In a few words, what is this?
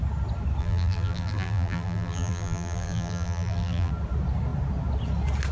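woodland ambience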